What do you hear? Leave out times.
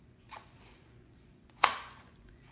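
Chef's knife chopping down through green onions onto a cutting board, trimming off the ends: four separate sharp chops at uneven intervals, the third the loudest.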